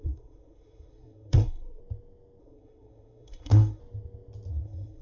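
Two sharp thunks about two seconds apart, typical of keys being pressed on a computer keyboard, over a faint steady hum.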